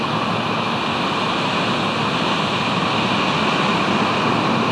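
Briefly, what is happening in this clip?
Steady rush of ocean surf mixed with wind noise, unchanging throughout.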